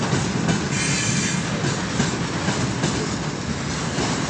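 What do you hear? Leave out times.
Heavy tank-car freight train rolling past, its wheels rumbling and clattering over the rail joints.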